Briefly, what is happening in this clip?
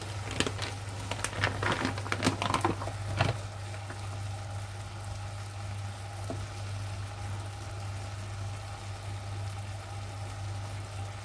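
Vegetables sizzling steadily in hot oil in a non-stick wok.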